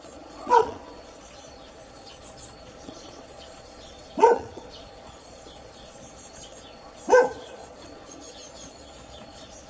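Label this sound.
dog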